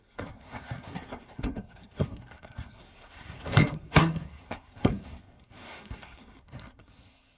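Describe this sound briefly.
A new steel floor pan being pushed and shifted into place by gloved hands: irregular knocks and clatters of loose sheet metal.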